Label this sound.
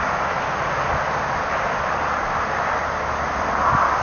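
ambient noise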